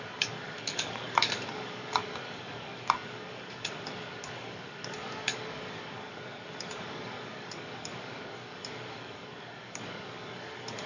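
Computer mouse and keyboard clicks, irregular and sharp, at times several a second, over a faint steady background hiss.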